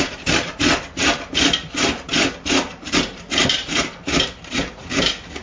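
A carrot being grated by hand on a stainless steel box grater: an even run of rasping strokes, about three a second.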